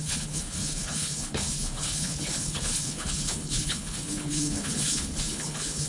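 A palm rolling soft yeast-dough pieces into balls on a tabletop: faint, repeated rubbing strokes against the surface. There is a single small click about one and a half seconds in.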